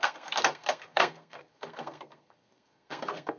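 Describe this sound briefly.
Rapid light clicking and clattering of thin plastic: quadcopter propeller guards being pulled out of a moulded plastic packaging tray and handled.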